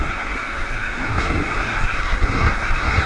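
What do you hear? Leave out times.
Whitewater rapids rushing steadily around a kayak, with frequent low thumps of water and wind buffeting the microphone.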